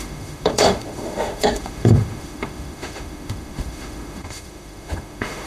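A brass clock-movement plate and metal tools being handled on a workbench: a few sharp knocks and clatters, the loudest about a second in and again about two seconds in, then scattered light clicks.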